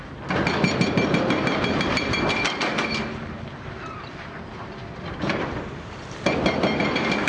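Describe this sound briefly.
Heavy diesel truck engine rumbling as a loaded low-loader semi-trailer pulls across the yard.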